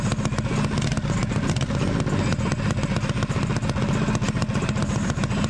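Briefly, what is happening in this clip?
Several minibikes' small single-cylinder engines idling together in a steady, fast putter, with the nearest engine loudest.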